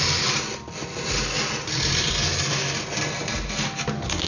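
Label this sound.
utility knife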